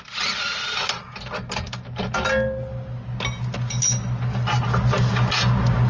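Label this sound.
power tool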